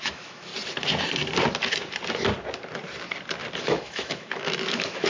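A boat's bow cover plate, with a fish finder still mounted in it, being worked loose and slid out of its deck opening by hand: scattered knocks and clicks with scraping and rustling in between.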